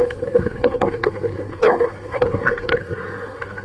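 Muffled underwater sound of a swimming pool: scattered sharp clicks and knocks from bubbles and moving water over a steady hum, with the loudest knocks at the very start and just under two seconds in.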